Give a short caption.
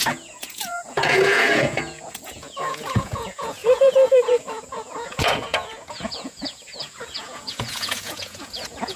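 Chickens clucking, with irregular sharp knocks and clatter among the calls.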